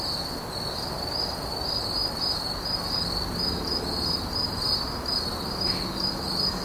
Late Night Crickets, Santa Fe
NM, USA